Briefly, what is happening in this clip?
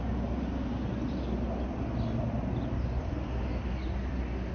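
Outdoor ambience.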